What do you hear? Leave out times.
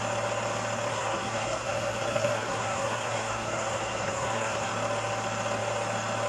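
Kyowa KW4510 stand mixer's motor running steadily at medium speed, beating a thick batter with the flat beater.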